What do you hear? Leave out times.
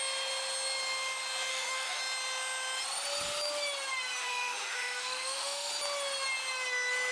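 Handheld trim router with a roundover bit running at a high, steady whine.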